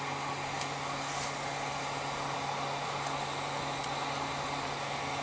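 Hot air rework tool blowing steadily: an even rush of air with a low fan hum, heating a new surface-mount chip to melt its solder onto the board. A few faint ticks sound over it.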